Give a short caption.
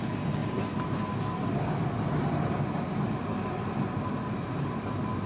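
Ride inside a Heathrow ULTra pod, a small battery-electric vehicle on rubber tyres running along its concrete guideway.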